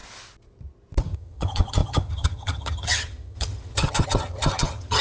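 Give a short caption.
Kitchen food preparation: a knife cutting tofu and chopping shallots on a wooden cutting board, in runs of quick knocks.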